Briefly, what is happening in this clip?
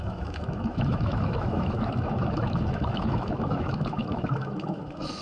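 Scuba diver breathing underwater through a regulator.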